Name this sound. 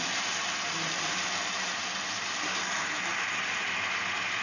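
sizzling food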